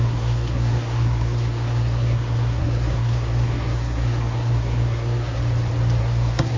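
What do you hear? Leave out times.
Beef and vegetables sizzling steadily in a nonstick wok, with a steady low hum underneath.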